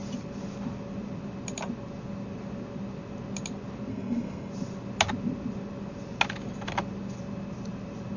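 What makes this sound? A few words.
computer keyboard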